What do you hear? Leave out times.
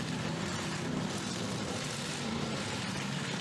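Several full-size demolition derby cars running and revving their engines together in a steady, loud mix.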